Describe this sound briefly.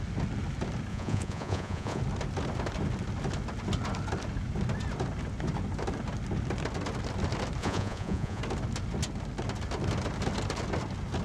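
Steady rain falling on a nearby surface, dense fine ticks over a heavy low rumble.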